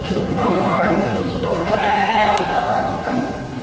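A man's voice speaking into a microphone, stretching one vowel into a long held, wavering sound in the middle of the stretch.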